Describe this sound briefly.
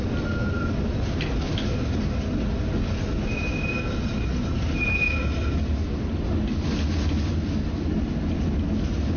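Tram running along street track, heard from on board: a steady low rumble of wheels and running gear on the rails.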